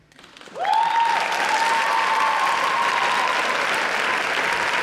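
Audience applause breaks out about a second in and carries on steadily, with one long high-pitched cheer held over the clapping.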